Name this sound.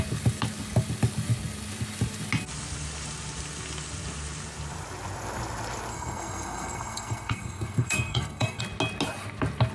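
spatula in pan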